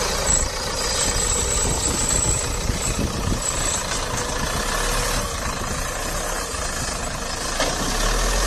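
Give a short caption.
Diesel engine of a Caterpillar 424B backhoe loader running as the machine drives and loads dirt.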